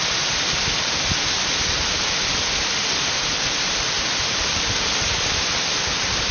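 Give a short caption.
Small creek waterfall, partly iced over, rushing steadily as water pours over an icy rock ledge.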